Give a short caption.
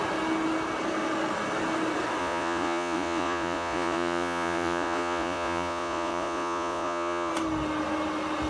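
Hoover Turbomaster upright vacuum cleaner running steadily with a whining motor tone.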